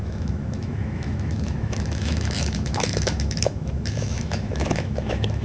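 Foil Pokémon booster pack wrapper crinkling in a child's hands as he works it open, faint at first, then a run of irregular crackles from about two seconds in.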